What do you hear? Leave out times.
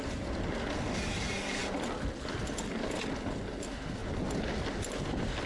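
Wind buffeting a mountain bike rider's camera microphone, mixed with the constant rumble and rattle of the bike over a rough dirt trail.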